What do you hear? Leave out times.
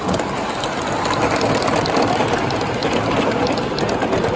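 Gauge one live steam model of a New York Central steam locomotive running with its train: a steady hissing and rapid mechanical ticking of the exhaust and running gear, with wheels clicking over the rail joints.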